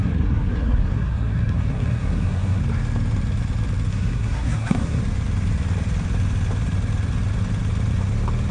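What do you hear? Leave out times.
Off-road vehicle engine running continuously.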